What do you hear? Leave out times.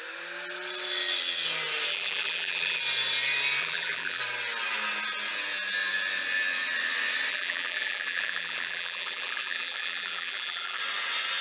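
Angle grinder with a cutting disc cutting steel profile.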